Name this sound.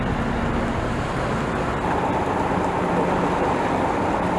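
tugboat engine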